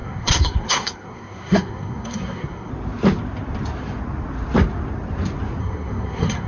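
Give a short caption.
Training sabre's tip striking a cylindrical thrusting target over and over during extension thrusts: short sharp knocks at uneven intervals.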